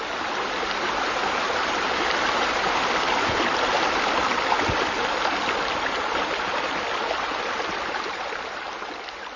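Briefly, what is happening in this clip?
Water from sheer descent water features spilling into a pool.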